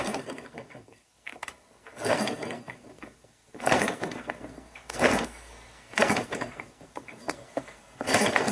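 Small four-stroke hit-and-miss model engine being cranked by hand: about seven separate spins of its flywheel, one every second or two, each a short burst of mechanical whirring and clatter as the engine turns over without yet running on.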